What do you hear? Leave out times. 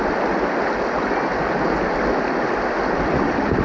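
Creek water flowing with a steady rushing noise.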